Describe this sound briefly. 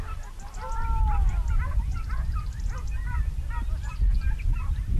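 A pack of hunting dogs barking and yelping as they work the scrub to drive game.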